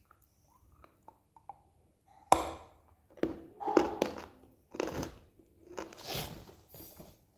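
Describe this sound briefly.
Close-up chewing of dry, chalky clay.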